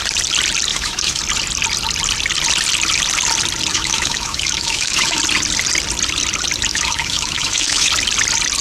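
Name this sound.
bird bath water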